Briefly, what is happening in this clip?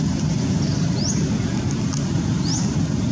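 A steady low outdoor rumble.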